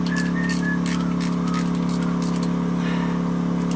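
A steady engine-like drone running at constant speed, with light clicks and clinks of tools on metal scattered over it.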